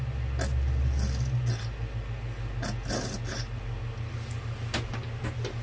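A steady low hum runs under a handful of small clicks and taps from a plastic squeeze bottle being handled, squeezed over a paint cup and set down. The sharpest tap comes near the end.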